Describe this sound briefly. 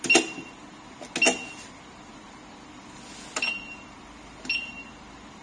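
Keys on a 686A 48-key cash register keyboard being pressed one at a time, each press giving a click with a short high beep.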